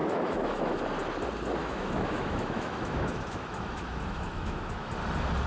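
Ford F-150 Raptor's 3.5-litre twin-turbo V6 pulling the truck slowly up a dirt slope in low range with the rear differential locked, engine running steadily under load with the tyres working over loose dirt.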